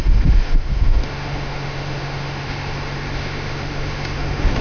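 Car driving over a rough, partly unpaved mountain road: a low engine-and-tyre rumble, heavy and uneven for the first second or so, then steadier.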